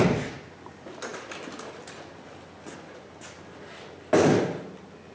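Thin aluminium lid panel of a small ground power unit being lifted off with a brief rattle, a few light knocks while it is carried, then set down with one loud clunk about four seconds in.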